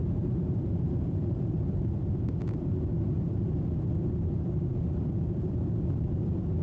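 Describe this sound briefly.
Cabin noise inside a Ryanair Boeing 737 jet airliner in flight.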